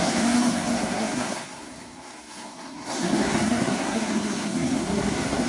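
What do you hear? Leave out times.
Toro 60V cordless power shovel's brushless electric motor and rotor running as it churns through heavy slushy snow on pavement.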